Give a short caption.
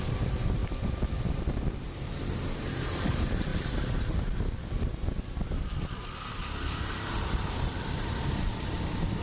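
Vehicle engine running steadily at speed under heavy wind noise on the microphone, its pitch drifting gently up and down.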